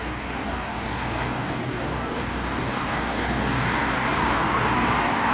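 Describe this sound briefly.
Steady, noisy background ambience with indistinct voices in it and a low hum.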